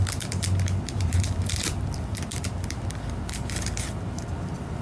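Paper card crinkling and small plastic clicks as a 3D-printed bat and its instruction card are handled, in a quick irregular run of sharp ticks and rustles, loudest just under two seconds in, dying down near the end.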